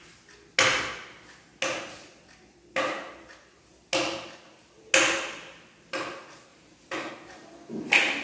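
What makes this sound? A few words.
knock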